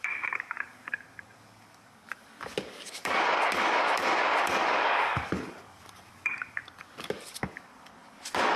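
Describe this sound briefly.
Hammer striking a socket to drive a new needle bearing into the fixed half of a scooter's rear driven pulley.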